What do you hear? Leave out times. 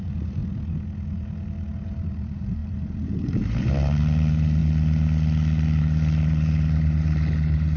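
Light STOL bush plane's propeller engine running at low power with a steady hum.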